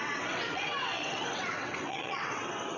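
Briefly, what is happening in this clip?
A group of young children's voices at once: chatter, calls and high-pitched squeals of preschoolers at play.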